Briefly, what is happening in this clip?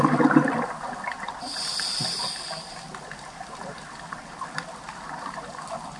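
Scuba diver breathing through a regulator, heard underwater and faint.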